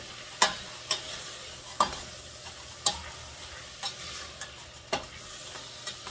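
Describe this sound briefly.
Beef pieces sizzling in a stainless steel pot as they are stirred with a spatula, with irregular sharp knocks of the spatula against the pot.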